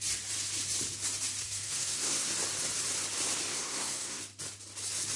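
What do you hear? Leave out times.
Aluminium foil crinkling and crumpling, on and off, as it is folded and pressed by hand around a parcel wrapped in large leaves. A faint steady low hum runs underneath.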